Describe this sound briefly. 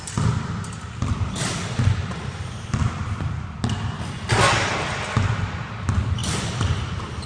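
Basketballs bouncing on a hardwood gym floor during a shooting drill: many dull thuds with several sharper impacts of ball on rim or backboard, in a large echoing gym.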